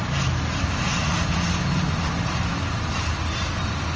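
Oxy-acetylene gas welding torch burning on a scooter silencer: a steady low rumble from the flame, with faint crackles.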